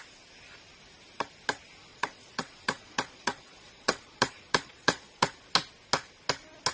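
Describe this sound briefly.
Wood being chopped with sharp, separate blows that come faster and louder.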